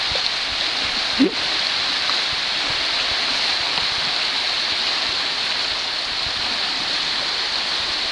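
Whitewater rapids rushing steadily, the churning water of a river wave, with a short rising sound about a second in.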